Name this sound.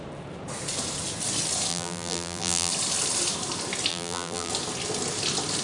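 water tap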